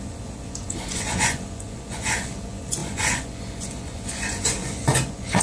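Kitchen knife slicing sun-dried tomato on a wooden chopping board: faint cutting strokes under a second apart, then a few sharper taps of the blade on the board near the end.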